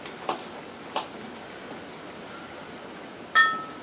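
A few light knife taps while pears are diced by hand. About three and a half seconds in comes a single sharp clink of glass that rings briefly, a glass measuring cup or bowl being struck.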